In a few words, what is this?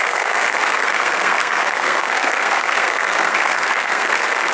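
applause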